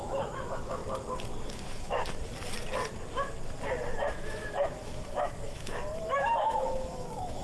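An animal calling: several short calls, then a longer call that rises and falls near the end.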